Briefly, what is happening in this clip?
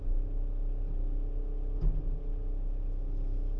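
Cat 310 mini excavator's diesel engine running steadily, heard from inside the closed cab.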